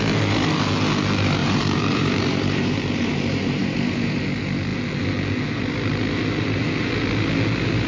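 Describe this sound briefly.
A pack of racing go-karts' small engines buzzing as they lap a dirt oval.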